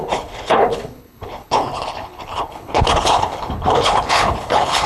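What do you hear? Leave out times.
Knife blade cutting and scoring a thin aluminium sheet, rapid scraping metal-on-metal strokes.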